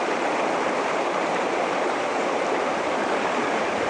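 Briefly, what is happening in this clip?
Fast river current rushing over a shallow riffle: a steady wash of water with no break.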